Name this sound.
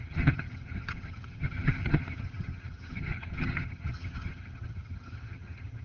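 wind noise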